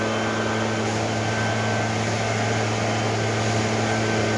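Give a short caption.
Steady mechanical hum of a running motor.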